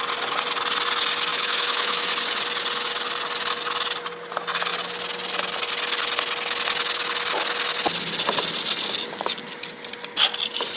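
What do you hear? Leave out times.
Sanding sponge wet-sanding the grey-coated stamped-steel body of a 1940s Marx P-35 toy plane: a few light handling clicks.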